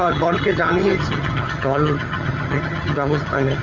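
A man talking into a close microphone in short phrases broken by pauses.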